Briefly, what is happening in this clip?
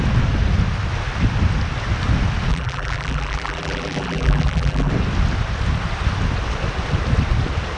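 Shallow rocky creek water running steadily over stones in a riffle.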